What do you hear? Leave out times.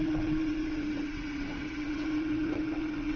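A motor aboard a small fishing boat humming steadily on one pitch, with light knocks and taps here and there.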